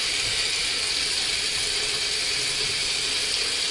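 Steady hiss of tap water running into a sink, unchanging throughout.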